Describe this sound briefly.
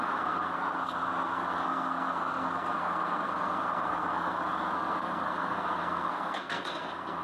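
Extra-large log-trimming circular saw running and cutting along the side of an oversized log: a steady, loud machine noise over a low motor hum.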